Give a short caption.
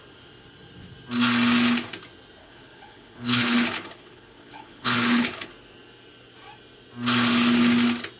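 Gemsy industrial sewing machine stitching in six short stop-start runs, each a steady motor hum with a whirr of the needle.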